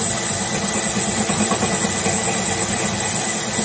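Drill press running steadily while a number 2 twist drill is fed down through the solid brass head of a cartridge case.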